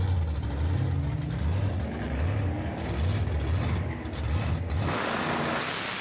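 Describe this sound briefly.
Drag-racing Edsel's engine running and revving up.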